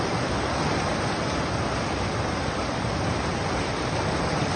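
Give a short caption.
Whitewater rushing steadily through a man-made concrete rapids channel, a continuous roar of churning water.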